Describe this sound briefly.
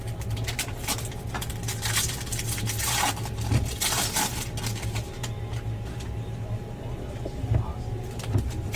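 Trading cards being handled and flipped through by hand: soft rustling and light clicking of card stock.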